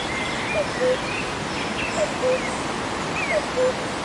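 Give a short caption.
Birds singing over a steady rush of flowing river water.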